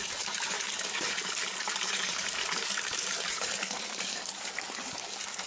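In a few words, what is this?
water spout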